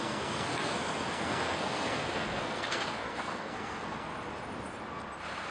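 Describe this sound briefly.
Street traffic noise: a steady wash of passing vehicles.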